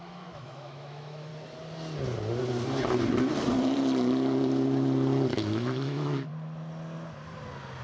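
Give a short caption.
Rally cars driven hard on loose gravel, one after another. Their engines rev up and drop through gear changes as each car comes in and passes, with tyre and gravel noise.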